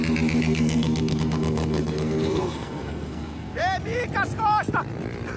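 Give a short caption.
Motorcycles running and revving as they pass, engine pitch climbing and falling, with a crowd's voices and shouts over them.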